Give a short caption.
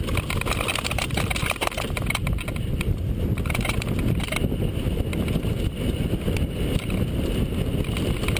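Mountain bike descending a rocky dirt trail: wind buffets the mount-camera's microphone, over the rumble of tyres on dirt and gravel and frequent clicks and knocks from the bike rattling over stones.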